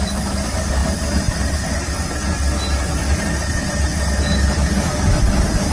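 Steady low rumble and whir of a running electric motor turning a belt-driven drum generator.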